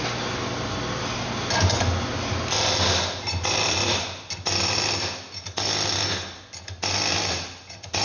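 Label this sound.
air hammer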